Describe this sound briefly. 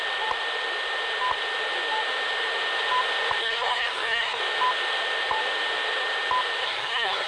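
Shortwave time-signal reception on 10 MHz through a pocket receiver.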